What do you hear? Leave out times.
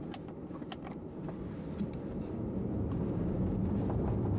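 Tesla Model S Facelift rolling off over paving stones, its tyre and road rumble growing steadily louder as it picks up speed.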